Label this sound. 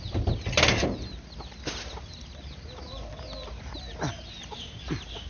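chicken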